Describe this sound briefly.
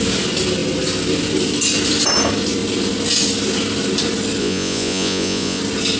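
Stainless-steel kitchen utensils and pots clinking and clattering.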